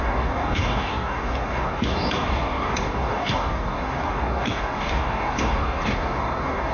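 Irregular sharp knocks of a hand tool digging into clay soil at the base of a timber pole, about eight strikes spread unevenly over several seconds.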